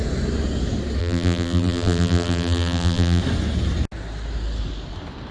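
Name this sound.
lorry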